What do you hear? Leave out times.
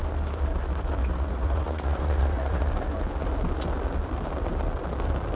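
Steady low rumble and rushing noise on an open fishing boat in the rain, with scattered light ticks of raindrops, over the running boat engine.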